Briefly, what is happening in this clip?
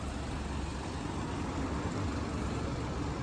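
Steady low rumble of car engines and road traffic, with a few brief light clicks.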